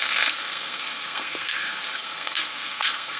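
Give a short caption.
Food sizzling as it fries in a pan.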